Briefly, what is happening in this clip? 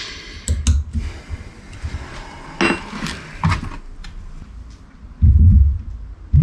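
Light clicks and clinks of small metal parts and hand tools being handled on an electric motor.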